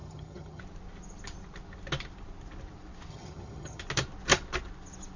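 A few light, separate clicks and taps of acrylic panels and their machine bolts knocking as the stacked front-panel layers are lowered onto the circuit board's spacers; the sharpest click comes about four seconds in.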